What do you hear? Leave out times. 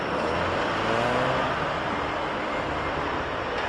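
City street traffic.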